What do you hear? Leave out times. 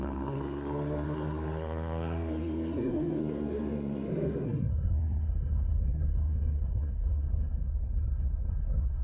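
KTM RC200's single-cylinder engine through an aftermarket SC-Project exhaust, revving up and dropping off over and over as the bike accelerates and shifts through the gears.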